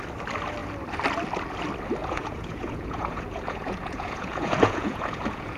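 A large hooked fish thrashing at the water's surface, splashing irregularly in bursts, with the biggest splash about four and a half seconds in.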